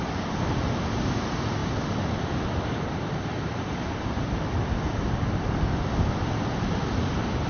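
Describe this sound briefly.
Sea surf breaking on rocks and a sandy shore, a continuous wash of waves, with wind blowing on the microphone in gusts.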